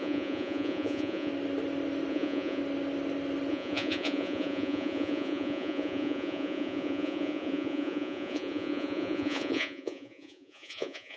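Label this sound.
crabs in pot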